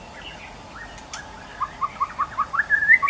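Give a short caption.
White-rumped shama (murai batu) singing: after a few faint calls, a rapid run of short chirps builds into loud, varied whistles with sharply falling notes.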